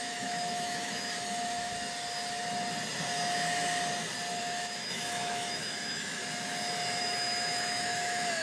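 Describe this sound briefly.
Mondial Cyclone Stick 1000 stick vacuum cleaner running steadily as it is pushed over a shaggy rug: a constant airflow rush with a high motor whine.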